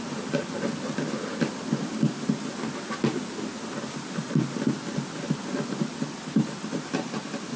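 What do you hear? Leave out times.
Fingers pressing and patting play dough onto a wooden tabletop.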